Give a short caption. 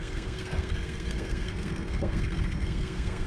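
Wind buffeting the microphone on a small boat over a steady low hum, while a hooked fish is reeled in.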